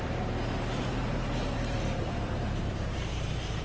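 A Thaco Forland truck laden with about 18 tonnes of acacia logs, its diesel engine running under load as it crawls past over a rocky forest track: a loud, steady low rumble.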